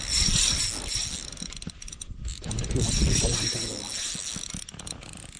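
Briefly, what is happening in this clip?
Spinning reel being cranked to retrieve a spoon, its gears and bail whirring with fine rapid clicking, in uneven spells that stop and start.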